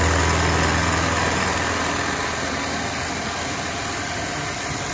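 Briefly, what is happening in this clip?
Bridgeport-type milling machine spindle turning a carbide insert face mill at about 975 RPM, taking a slow 5-inch-per-minute cut across a 4140 heat-treated steel shaft.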